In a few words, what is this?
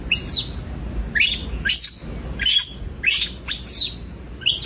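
monkey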